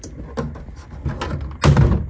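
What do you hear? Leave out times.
Plastic back cover of a Dell OptiPlex 7440 all-in-one being pulled off by hand: irregular sharp clicks and snaps of its retaining clips coming loose, with handling noise between them. The clips are hard to release.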